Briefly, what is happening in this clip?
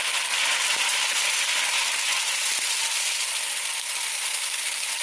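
Small sugarcane cutting machine running steadily as it cuts its way through standing cane: a continuous, even mechanical noise with a faint steady engine tone.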